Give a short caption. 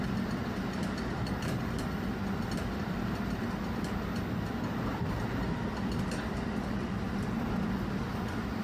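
Steady running noise of a JR Kobe Line Special Rapid train at speed, heard from inside the carriage: wheels on rail and car rumble.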